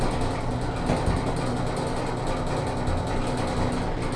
Hotel Gloria - elevator
riding the elevator
23 June 2012, ~08:00